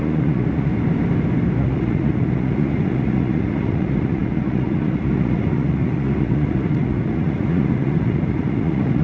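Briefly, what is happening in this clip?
Steady cabin noise of a Boeing 737-800 on descent, heard from inside beside its CFM56-7B engine: a dense low rumble of engine and airflow with a steady hum.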